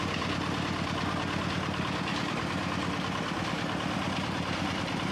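Small engine running steadily at idle, with an even rapid pulse.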